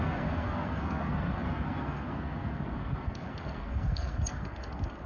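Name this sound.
spray can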